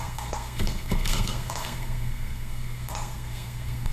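Computer keyboard typing and mouse clicks: irregular taps, mostly in the first two seconds and again about three seconds in, over a low steady hum.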